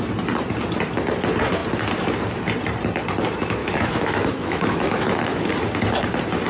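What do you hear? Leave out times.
Aerial fireworks bursting: a dense, continuous run of bangs and crackle.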